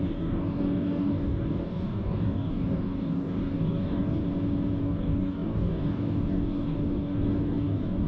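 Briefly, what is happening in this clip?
PistenBully 600 winch snow groomer running steadily under load as it pushes snow, heard from inside its cab. The engine and drivetrain make a dense drone with a constant hum.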